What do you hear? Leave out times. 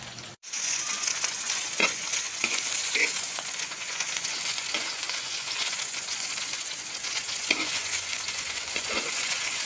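Masala-coated fish pieces shallow-frying in oil on a flat iron griddle: a steady, high sizzle with scattered small pops and spits of oil. The sizzle breaks off briefly a few times.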